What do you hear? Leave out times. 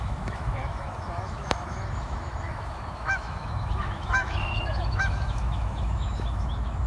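Geese giving a few short, scattered honking calls over a steady low rumble.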